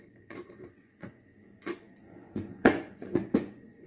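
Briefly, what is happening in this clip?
Irregular light clicks and knocks of a plastic switch board and a screwdriver being handled and set down on a wooden table.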